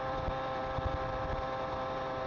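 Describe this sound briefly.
Small moped engine running steadily under way.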